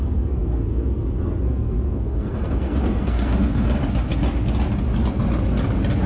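Dirt super late model race car's V8 engine running at low speed as the car rolls off through the pits. Gravel starts crunching about two seconds in.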